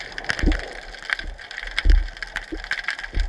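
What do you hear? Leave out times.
Seawater sloshing around pier pilings.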